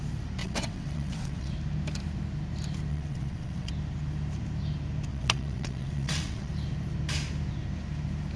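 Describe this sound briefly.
Steady low engine hum from an unseen running motor.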